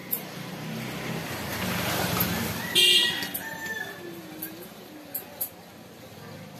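A road vehicle passing, its sound swelling to a peak about two seconds in and then fading, with a short horn toot near the middle.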